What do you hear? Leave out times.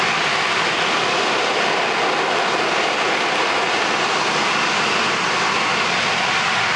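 Harrier jump jet's Rolls-Royce Pegasus vectored-thrust turbofan running loud and steady at hover thrust as the jet hovers and sets down vertically.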